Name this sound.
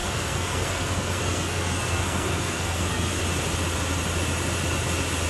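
bulldozer engine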